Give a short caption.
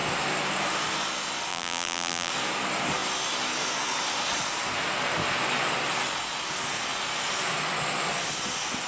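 Automatic wall rendering machine running, a steady mechanical whir with a hiss as it plasters cement mortar onto the wall.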